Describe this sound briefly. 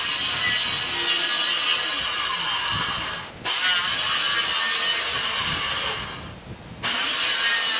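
Circular saw cutting plywood roof sheathing along the peak, in three long cuts.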